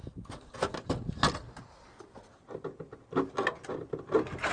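Irregular metallic clicks and knocks from handling a heavy steel truck door on a 1987 Ford F-350 while it is being removed, with a run of softer, duller knocks and rattles in the second half.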